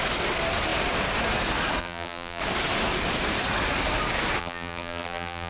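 City street ambience: a steady wash of traffic noise with people's voices mixed in.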